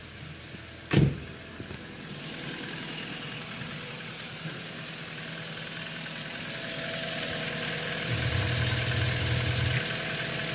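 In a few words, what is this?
car engine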